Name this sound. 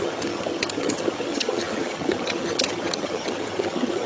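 stone flake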